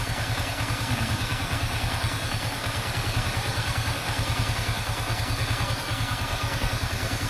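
Yamaha Sniper 155R's single-cylinder engine idling steadily at operating temperature, with its electric radiator fan running, while air is bled from the freshly refilled cooling system.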